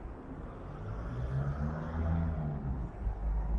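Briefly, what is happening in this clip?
City street traffic: a motor vehicle passes close by.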